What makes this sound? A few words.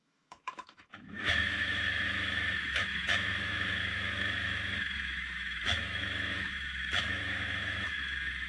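electric motor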